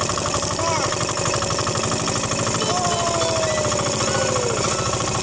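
Small outrigger boat's engine idling with a rapid, even chugging. A faint sliding tone falls in pitch about three to five seconds in.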